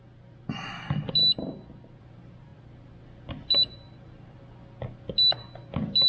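Extech AN200 anemometer keypad beeping as its buttons are pressed: four short high beeps, each with a small button click, as the duct area is keyed in. A brief rustle of handling comes about half a second in, over a low steady hum.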